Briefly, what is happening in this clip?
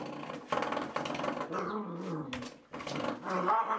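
A dog growling while it paws and mouths at a spring door stop.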